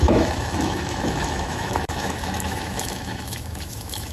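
Vegetables simmering in a steel pot, a faint steady bubbling sizzle, with one sharp knock about a quarter second in. Near the end, coconut milk starts pouring into the pot with a light splashing.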